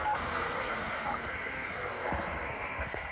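Accessible pedestrian signal push-button unit sounding its locator tone: a short beep about once a second, four times, over traffic noise. The unit's recorded voice begins a street-name message at the very end.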